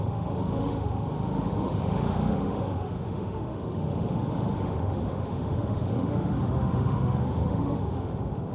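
Motorcycle engine running at low speed in slow, congested traffic, its pitch rising and falling a few times as the throttle opens and closes, with other vehicles' engines close by.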